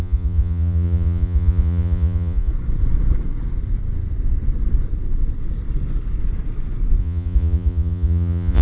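Triumph Speed 400 single-cylinder motorcycle cruising at steady road speed, its engine buried under a loud, steady low rumble of wind on the microphone. A single sharp click comes near the end, with a faint high tone after it.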